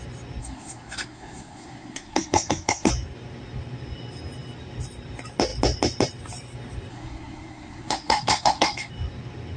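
Hard plastic toy otoscope from a children's doctor play set, clicking as it is handled: three quick runs of about five sharp clicks each, a few seconds apart.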